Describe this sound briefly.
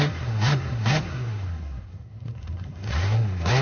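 The 1957 Plymouth Belvedere's engine running, held on the throttle by hand at the carburetor.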